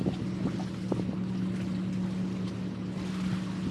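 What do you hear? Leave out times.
A boat engine droning with a steady low hum across the water, with light wind noise on the microphone.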